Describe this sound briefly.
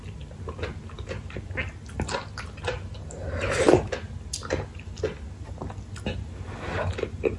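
Close-up chewing of ramen noodles and seafood: soft, wet mouth clicks.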